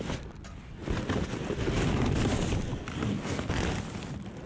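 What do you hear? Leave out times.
Plastic garbage bags rustling and crinkling as they are pushed about in a dumpster, with a few light knocks.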